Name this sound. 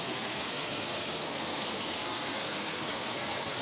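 stream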